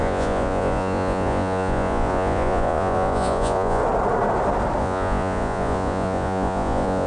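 Distant diesel railcar running along the line, heard only as a faint, steady rumble. Two faint clicks come about halfway through.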